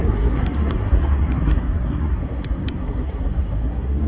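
Low road and tyre rumble inside a Scion tC's cabin during a hard braking stop, with a few light clicks scattered through it. The driver puts these clicks down to new brake pad hardware rattling loose on the caliper, its clearances too large to sit flush.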